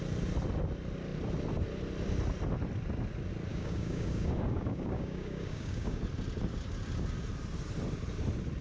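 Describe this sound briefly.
Motorcycle engine running steadily as the bike rides slowly over a wet, rough gravel road.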